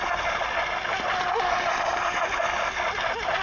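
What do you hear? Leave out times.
Small RC speedboat's water-cooled brushless inrunner motor whining steadily at speed, its pitch wavering slightly, over the hiss and splash of the hull and prop spray cutting through the water.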